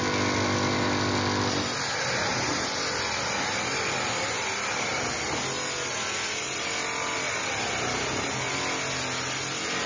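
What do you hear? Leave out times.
Electric bench buffing machine running, its white buffing wheel polishing the plastic lens of an oxidised, foggy car headlight.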